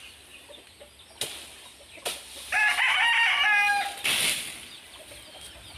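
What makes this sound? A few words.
rooster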